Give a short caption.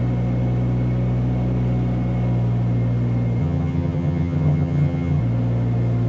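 Compact farm loader's engine running at a steady speed while the loader pushes manure along the alley with its scraper blade.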